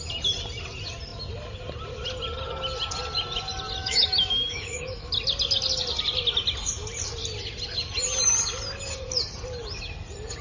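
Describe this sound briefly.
Dawn chorus of many songbirds chirping and trilling, several at once and overlapping throughout.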